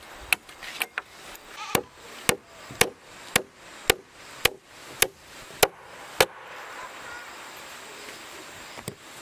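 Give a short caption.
Hammer driving nails into rough-sawn wooden floor planks.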